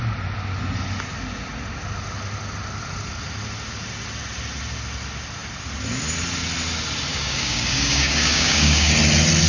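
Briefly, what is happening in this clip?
Cars passing through an intersection, their engines accelerating with rising pitch.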